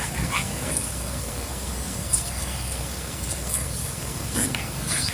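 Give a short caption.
Pug puppy giving faint, short yips and whimpers now and then while play-fighting with a kitten.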